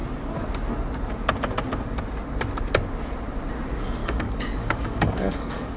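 Computer keyboard keys clicking in a short, irregular run of typing, then a few scattered clicks later on, over a steady low hum.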